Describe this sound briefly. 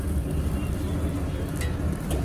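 Egg mixture sizzling on a large flat iron griddle while a steel spatula scrapes and chops on the hot metal.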